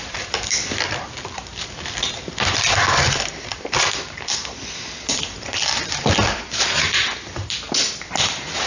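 Close-miked eating sounds: a fork scraping chocolate lava cake from its container on a cardboard pizza box, with wet chewing and lip smacking. There is one sharp knock a little after halfway, and a paper napkin crinkles near the end.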